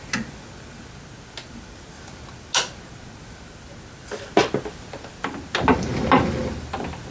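Scattered light metal clicks and knocks from a metal lathe being handled with the spindle stopped, as the chuck and carriage are moved by hand while indicating. One sharp click comes about two and a half seconds in, and a run of small knocks follows near the end.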